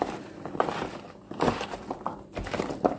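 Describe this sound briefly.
Oiled, spiced sticks of zucchini, potato and carrot being tossed by hand in a tray. Irregular wet rustles and soft knocks come from the pieces against each other and the dish.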